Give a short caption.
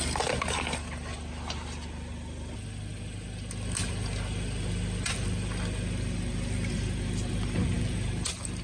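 A car's tyre rolling over and crushing rows of objects: irregular crackling and crunching with sharp pops, over the low steady hum of the car's engine.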